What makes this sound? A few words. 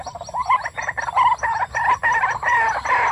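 waterhen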